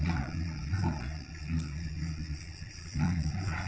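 Heavy construction machinery running: a low, uneven diesel rumble, with a steadier engine hum swelling about three seconds in.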